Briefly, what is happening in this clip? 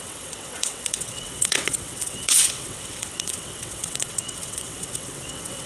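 Wood campfire crackling, with sharp irregular pops and snaps, a few of them loud.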